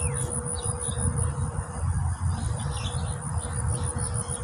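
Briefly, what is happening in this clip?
Insects trilling without a break, a high, rapidly pulsing buzz, over a steady low hum and a low rushing background noise, with a few short chirps scattered through.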